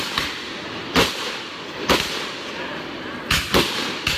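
Aerial fireworks bursting overhead: about seven sharp, loud bangs at uneven intervals, some in quick pairs, over a steady background of noise between them.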